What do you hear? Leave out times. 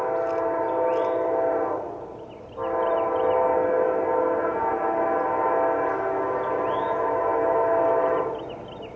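Amtrak passenger locomotive horn sounding a chord in a series of long blasts and one short one, a long-long-short-long pattern that is repeated, growing louder as the train approaches.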